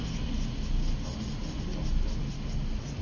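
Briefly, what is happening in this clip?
Black marker pen tip scratching on paper in quick short strokes as it fills in a small shape.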